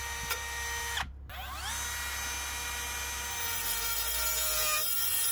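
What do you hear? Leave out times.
Parkside Performance PPFBSA 12 A1 cordless brushless rotary tool cutting a thin metal bracket, about 1 to 1.5 mm thick, with a cut-off disc: a steady high motor whine with grinding, its pitch sagging and wavering as the disc is pressed into the metal. It eases off briefly a few times between cuts.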